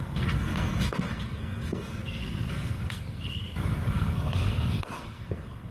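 Cricket ball striking bat and pitch in practice nets: several sharp knocks spaced a second or so apart over a low outdoor rumble.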